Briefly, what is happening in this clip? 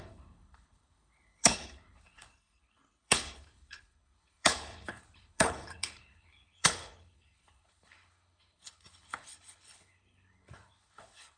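Chopping lamb with a cleaver and knife on a wooden stump block: about fifteen sharp, irregularly spaced blows, with softer cutting sounds between them.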